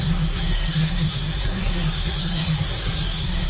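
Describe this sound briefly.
Engine and road noise of a vehicle driving steadily along: a constant low drone with a steady high hiss over it.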